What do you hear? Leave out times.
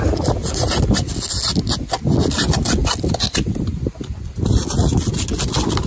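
Putty knife scraping and chipping crumbly debris off the damaged roof of a pop-up camper, in quick, irregular strokes.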